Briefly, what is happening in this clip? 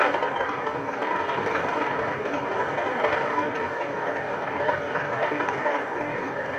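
Model-railway sound decoder playing a Class 37's English Electric V12 diesel through a small EM2 speaker in an OO-gauge Vitrains model.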